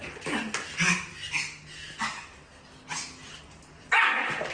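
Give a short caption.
A small dog barking repeatedly: about eight short, sharp barks at irregular intervals.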